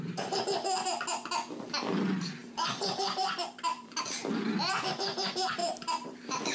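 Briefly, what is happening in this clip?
Baby laughing hard in repeated fits of belly laughter, burst after burst.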